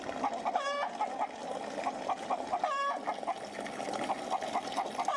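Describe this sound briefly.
A flock of backyard chickens clucking continuously.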